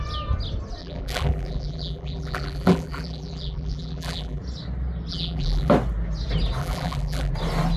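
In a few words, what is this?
knocking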